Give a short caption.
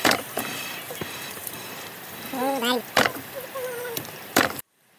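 Heavy knife chopping raw chicken on a wooden stump chopping block.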